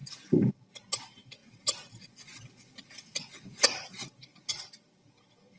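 Scattered sharp clicks and taps of a screwdriver and a circuit board against a soldering station's plastic housing as the board is screwed into place, with one duller knock just under half a second in.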